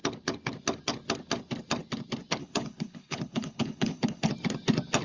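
Newly fitted, greased outer door handle of a Holden Rodeo RA / Colorado RC being pulled and released over and over. It makes a rapid run of plastic-and-metal clicks, about five a second, that stops suddenly just before the end.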